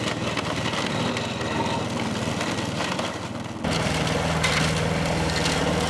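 Petrol rotary lawn mower running over piles of cut branches, its blade shredding twigs and leaves into mulch with many small snaps over the engine's drone. The engine is louder from about three and a half seconds in.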